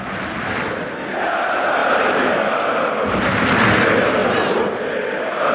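Football stadium crowd chanting, a continuous wall of many voices that grows louder about a second in.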